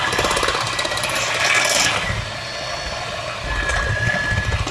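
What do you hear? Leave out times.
Electric hand mixer running with a steady whine, its beaters whisking pancake batter in a glass bowl, with a few brief louder bursts of noise where the beaters catch the batter and the bowl.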